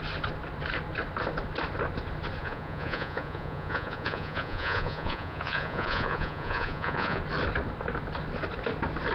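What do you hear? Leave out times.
A folded paper card checklist being unfolded by hand.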